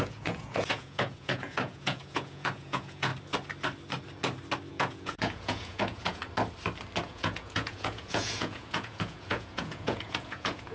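Thin rolled-out bread dough slapped from palm to palm to stretch it: a steady run of sharp slaps, about three or four a second, ending with a short rustle near the end.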